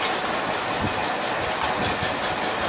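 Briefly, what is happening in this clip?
Steady background hiss with a few faint light taps.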